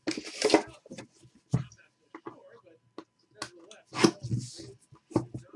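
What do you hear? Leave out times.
Shrink-wrap plastic tearing and crinkling, mixed with scrapes and knocks of a cardboard trading-card box being unwrapped and opened. The sounds come in short, irregular bursts.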